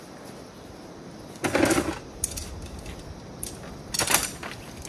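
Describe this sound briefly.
Tent being pitched: short bursts of rustling and clinking as the poles and fabric are handled, about five of them.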